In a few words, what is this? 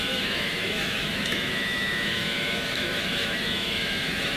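hair clipper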